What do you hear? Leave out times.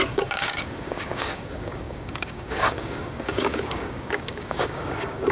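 Clattering clicks and knocks of a camera being handled and settled on asphalt.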